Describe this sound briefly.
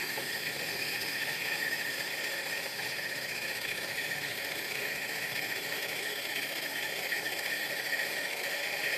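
Miniature model Stirling engine running steadily, with a fast mechanical whirr and rattle.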